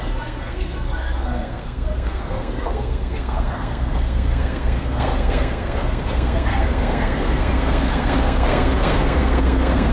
Ruifang Station, New Taipei City, Taiwan - in the train station platform
in the train station platform, Station Message Broadcast, Construction noise, Child